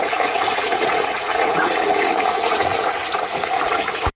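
Freshly pressed apple juice running from a press's hose in a steady stream into a partly filled plastic bucket, pouring and splashing on the foam. It cuts off suddenly near the end.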